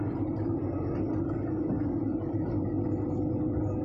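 Steady engine and road noise heard inside a manual car's cabin: an even low hum with a faint steady tone above it.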